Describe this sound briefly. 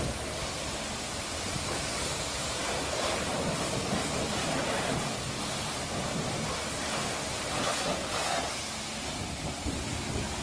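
Pressure washer spraying a high-pressure jet of water onto a car's bodywork, a loud steady hiss.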